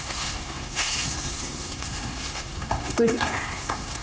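Cheese frying in a frying pan: a faint, steady sizzle, with a short louder sound about three seconds in.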